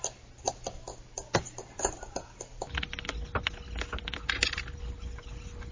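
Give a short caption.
Irregular small metallic clicks and taps of a metal pick working on the gear and frame of an open Marryat MR7A fly reel during reassembly.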